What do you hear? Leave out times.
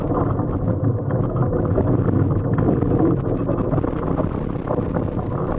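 Wind rushing over the camera microphone and water rushing and spraying off an RS600FF foiling dinghy sailing fast at around 14 to 17 knots. The noise is steady and full, with a faint steady hum underneath and many short gusty flicks.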